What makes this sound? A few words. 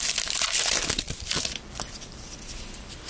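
card pack wrapper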